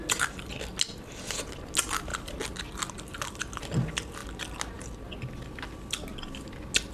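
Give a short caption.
Close-miked eating of a fish curry and rice meal.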